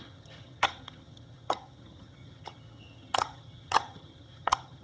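Slime being squeezed and poked by hand, giving a series of short sharp pops, roughly one a second.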